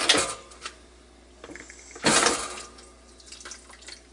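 A Ninja Foodi pressure-cooker lid being twisted and lifted open: two short noisy scraping rushes about two seconds apart, with a few faint clicks between them. The pressure has already been vented.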